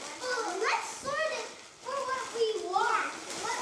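Young children talking and exclaiming in high-pitched voices, in short bursts throughout.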